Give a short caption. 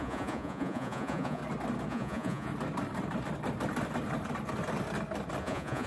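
Hard plastic wheels of a Little Tikes Cozy Coupe ride-on toy car rolling over paving stones as it is pushed along, a continuous rattle and rumble.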